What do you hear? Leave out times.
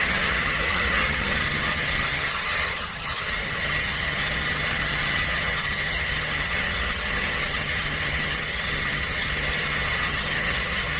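Reciprocating saw with a carbide metal-cutting blade cutting into a rusted black-iron pipe fitting. A few knocks come first.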